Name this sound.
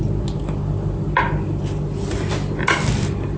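spatula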